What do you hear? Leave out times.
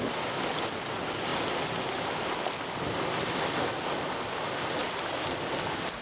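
Steady rushing noise of hot-spring water flowing and bubbling, mixed with wind on the microphone.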